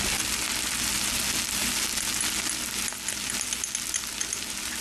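Diced onions frying in oil in a cast-iron skillet, fried until browned: a steady sizzling hiss with sharp pops and crackles that come thicker in the second half.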